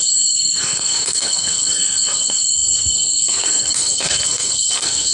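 Steady high-pitched chorus of forest insects, with a few sharp crunches of footsteps on dry leaf litter.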